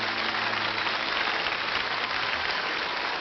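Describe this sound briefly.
Studio audience applauding.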